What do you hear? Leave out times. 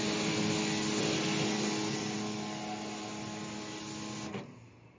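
Pressure washer running, its water jet hissing against the fins of an air conditioner's outdoor unit.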